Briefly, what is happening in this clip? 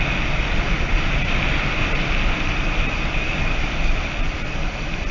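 Steady wind buffeting on the microphone of a camera on a moving bicycle, with tyre noise from rolling on pavement.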